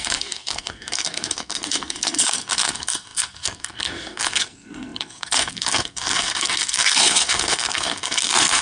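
Shiny foil wrapper of a 2020 Panini Chronicles baseball card pack being torn open and crumpled by hand, a run of crackling tears and crinkles. There is a short lull about halfway, then louder bursts in the last few seconds.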